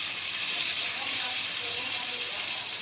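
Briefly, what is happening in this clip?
Climbing perch (Anabas testudineus) frying in oil in a pan, a steady sizzle throughout.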